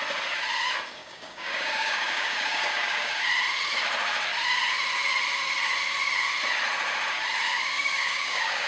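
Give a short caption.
Electric drive motors of a remote-controlled toy truck whining as it drives, the pitch rising and falling with speed, with a few short breaks.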